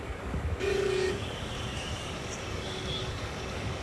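Road noise heard from inside a moving car: a steady low engine and tyre rumble, with a short vehicle horn toot about a second in.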